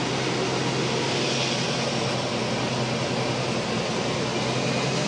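Western Star truck's diesel engine running steadily as the truck rolls slowly, heard from inside the cab: an even drone with a steady low hum.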